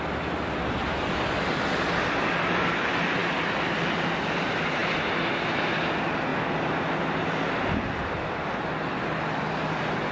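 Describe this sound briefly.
Steady rushing noise of rain mixed with the CFM56 jet engines of an Airbus A320-214 on final approach, slowly growing louder as it nears.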